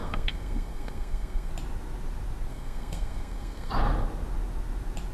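A few faint, sharp computer mouse clicks at uneven intervals while table column borders are dragged, with a short soft rush of noise about three and a half seconds in.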